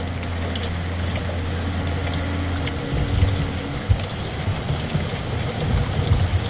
Soundscapes > Urban
Grimsby - 5am
I've always loved an audio vignette, ever since the early days of reel-to-reel. This is Grimsby, 5am, on any winter night. Enjoy. Rain, thunder, ship whistles, hooters, trains, cars, dogs, motor vehicles. compressors, and anything else you might find around a dock or port at 5am. 10 minutes +, nice clean recordings. Made from found PD samples, mixed and mastered using Cakewalk Sonar, a host of plugins, and Goldwave.
Stereo, Cityscape, Fx